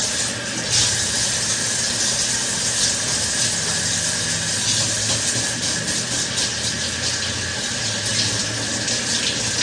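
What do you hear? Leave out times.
Kitchen faucet running into a stainless steel sink.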